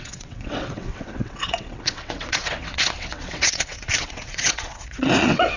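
Close-up eating sounds: crisp snacks and puffed wheat being bitten and chewed, with quick, irregular crunches, then a louder burst of noise near the end.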